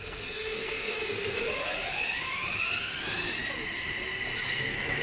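Toei 6300 series (later batch) train's Mitsubishi IGBT VVVF inverter whining as the train accelerates. A steady low tone for about a second and a half, then the pitch rises over about two seconds and levels off into a high whine, getting louder throughout.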